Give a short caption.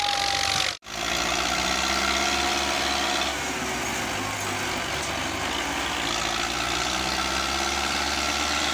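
Belarus MTZ 510 tractor's diesel engine running hard under load as it hauls a heavily loaded sugarcane trolley.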